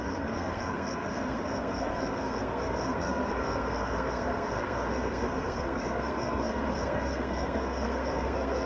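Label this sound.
insect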